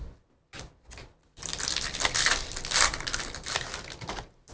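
A few light clicks, then about three seconds of crinkling and tearing as a 2022-23 Upper Deck hockey card pack's wrapper is ripped open.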